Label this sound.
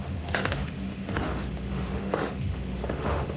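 cornstarch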